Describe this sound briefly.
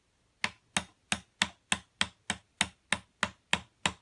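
Small plastic toy hammer tapping again and again on the plastic ice-block tiles of a Don't Drop Chase game board, knocking at a blue block to break it loose.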